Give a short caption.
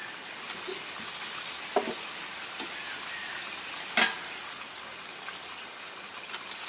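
Food sizzling as it fries in a pan.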